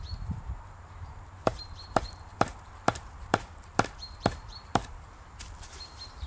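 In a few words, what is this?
wood chopping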